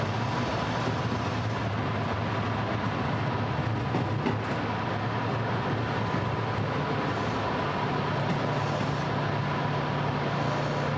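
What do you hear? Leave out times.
Electric commuter train heard from inside, rolling with the clickety-clack of wheels over rail joints and a steady whine as it slows into a station.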